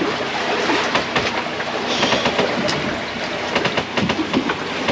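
Small sailboat under way in calm water: a steady hiss of water along the hull with many irregular light clicks and knocks.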